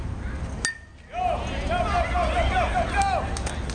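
A bat strikes the pitched baseball about a second in: one sharp crack with a brief ring. Spectators then shout and cheer for about two seconds as the batter runs.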